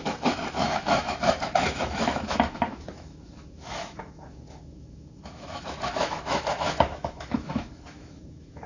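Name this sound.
pizza cutter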